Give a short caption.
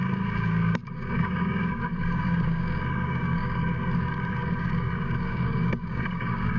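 Motorcycle engine running steadily at road speed under heavy wind rush on the microphone.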